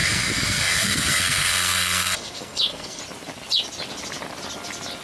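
Electric garden sprayer running: its pump motor hums steadily while the nozzle hisses out a fine mist, cutting off abruptly a little over two seconds in. Then a quieter background with two short, falling bird chirps about a second apart.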